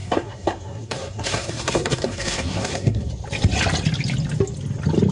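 Water splashing in a kitchen sink, uneven and coming in swells, with scattered sharp clicks and knocks of handling.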